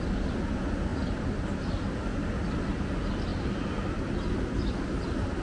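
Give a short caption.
Steady low outdoor rumble of city ambience.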